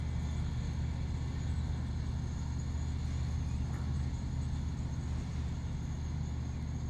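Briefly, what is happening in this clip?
Diesel engine of the Volker Rail track tamper DR75301 running as the machine moves slowly away, a steady low drone that fades gradually.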